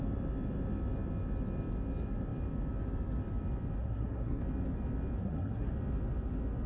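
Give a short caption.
Airbus A320's jet engines heard from inside the passenger cabin: a loud, steady rumble and rush.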